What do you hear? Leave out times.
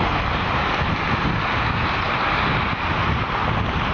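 Jet airliner engines running at a distance across the airport.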